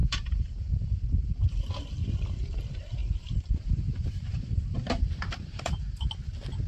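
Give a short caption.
Wind buffeting the microphone.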